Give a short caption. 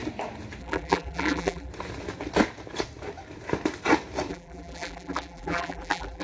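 Plastic packaging and bubble wrap crinkling and crackling in irregular bursts as a parcel is unwrapped by hand.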